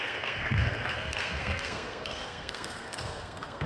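A plastic table tennis ball clicking a few times as it is bounced, over a steady hall noise. A dull thump about three-quarters of a second in is the loudest sound, with another near the end.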